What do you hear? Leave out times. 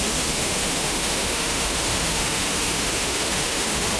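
Muddy floodwater rushing past: a loud, steady, even rushing noise with no breaks.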